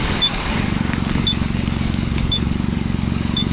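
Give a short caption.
Motorbike engine idling steadily.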